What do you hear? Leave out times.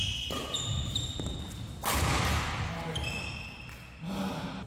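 Badminton doubles rallies: rackets smacking the shuttlecock again and again, with court shoes squeaking on the mat and feet thudding.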